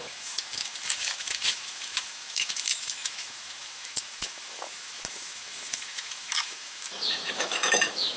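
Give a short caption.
Steel hand tools, a socket wrench and an open spanner, clinking and clicking on the injector hold-down nuts of a Perkins diesel engine. The clicks are sharp and irregular.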